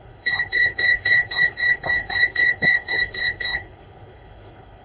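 Mestek DM91 multimeter's buzzer beeping rapidly, about four beeps a second for some three seconds, starting about half a second in. This is its live-wire test alarm, signalling that the probe tip is on the hot side of a mains cable.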